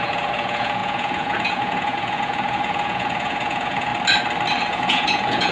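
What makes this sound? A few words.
motor hum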